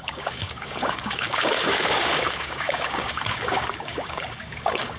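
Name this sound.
dog swimming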